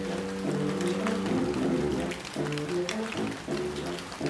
rain + rehearsal
rain on leaves, saxophone rehearsal.
recorded oct 16th, 2008.